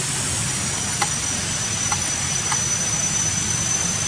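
Insect drone: a thin, steady, high-pitched tone that comes in under a second in and holds, over a faint outdoor hiss, with a few faint clicks.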